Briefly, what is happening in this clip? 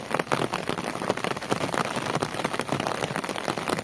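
Steady rain falling on wet ground and puddles, a dense, even patter of drops.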